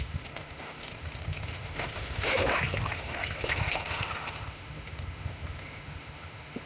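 Shallow muddy water sloshing as a man wades in and kneels down in it, with one brief splash about two and a half seconds in and a smaller slosh a second later.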